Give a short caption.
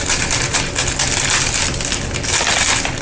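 Small plastic bags of diamond painting drills crinkling and rustling as they are handled, with many small irregular clicks.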